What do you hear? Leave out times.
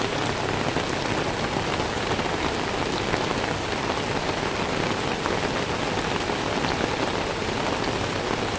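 Steady rain falling on wet pavement.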